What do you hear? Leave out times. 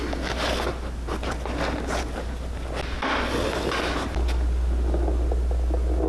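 Thread being pulled through the leather and sheepskin lining of a boot collar during hand stitching: a series of short scratchy pulls.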